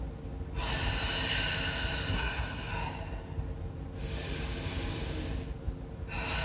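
A woman breathing audibly and slowly while holding downward-facing dog in yoga. There is a sharp hissing breath at the start, then a long breath out, another hissing breath about four seconds in, and a shorter one near the end.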